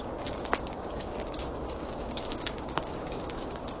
Gammlia forest, Umeå. Thawing snow drips
Thawing snow drips from under ski bridge